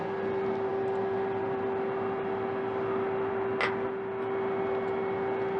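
Steady hum of a CNC lathe standing with its pumps and fans running, with a steady tone in it. About three and a half seconds in there is one sharp metallic click as the knurling tool holder on the turret is handled.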